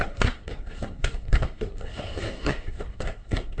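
A deck of large oracle cards shuffled overhand by hand: a fast, uneven run of soft flicks and taps as the cards slide off the pack.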